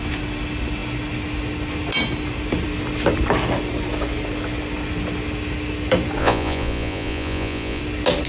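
A metal spoon clinking against a stainless steel stockpot of beans and water: about six sharp clinks spread out, the loudest about one and a half seconds in. A faint steady hum runs underneath.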